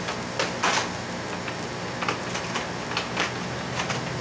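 Small, irregular clicks and ticks of a screwdriver turning the screws in a laptop's plastic screen bezel, about a dozen scattered through, over a steady low hum.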